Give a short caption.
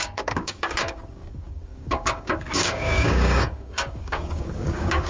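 Cordless power ratchet running in short repeated bursts as it backs bolts out of a sheet-metal trunk panel, with sharp ratcheting clicks and metal clinks in between.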